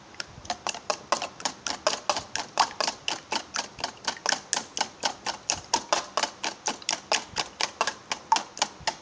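Wire whisk beating raw eggs in a plastic bowl, its wires clicking against the bowl in a quick, steady rhythm of about four or five strokes a second.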